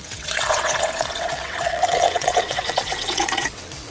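Frothy ash gourd juice poured from a jug into a plastic cup: a splashing stream of liquid filling the cup, which stops a little before the end.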